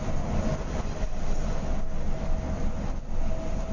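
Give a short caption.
Volvo B11R sleeper bus cruising on a highway, heard from inside the front cabin.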